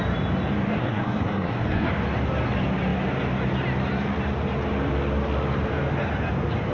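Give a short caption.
A loud, steady aircraft engine drone with a background murmur of voices.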